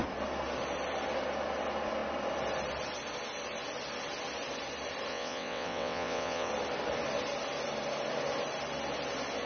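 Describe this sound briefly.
Dyson DC40 upright vacuum cleaner switched on, its motor spinning up with a rising whine.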